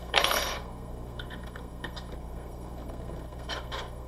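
Small Allen key clicking and scraping in the screws of a metal rifle rail accessory as it is tightened by hand, with a short metallic rattle about half a second in, scattered light clicks, and another brief rattle near the end.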